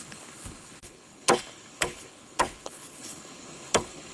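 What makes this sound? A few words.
hammering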